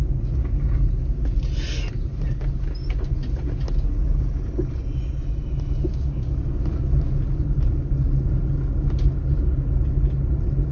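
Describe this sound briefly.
Steady low rumble of a car driving slowly over a paving-stone street, heard from inside the cabin: engine and tyre noise.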